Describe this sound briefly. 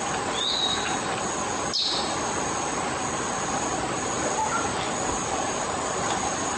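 Steady tropical insect chorus.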